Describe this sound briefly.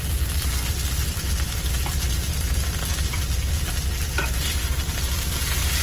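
Marinated chicken pieces sizzling and frying as they land in a hot square skillet with sliced onions, the sizzle steady throughout. A steady low hum runs underneath.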